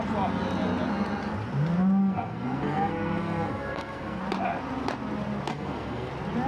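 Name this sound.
cattle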